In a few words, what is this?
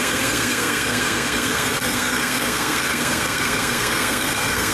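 meat grinder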